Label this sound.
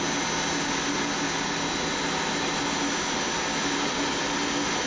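juicer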